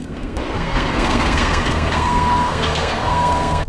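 A vehicle's reversing alarm beeping twice, a steady tone of about half a second each, over a low engine rumble. A loud thump comes just before the end.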